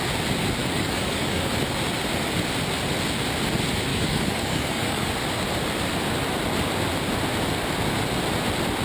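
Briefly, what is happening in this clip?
Race car at speed on track, heard through a bonnet-mounted camera: a steady, loud rush of wind over the microphone covers most of the sound.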